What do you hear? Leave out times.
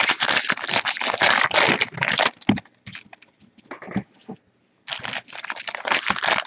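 Foil trading-card pack wrappers being torn open and crinkled by hand.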